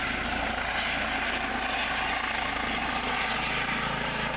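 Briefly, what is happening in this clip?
Eurocopter EC135 T2+ (Airbus H135) helicopter hovering low and setting down: steady, loud main-rotor and twin-turbine noise with a high whine over it, its tones sliding slowly in pitch as the aircraft moves.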